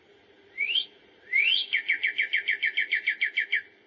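A songbird singing: a rising whistle about a second in, then another rising whistle that runs into a rapid string of short, downslurred notes, about seven a second, stopping just before the end.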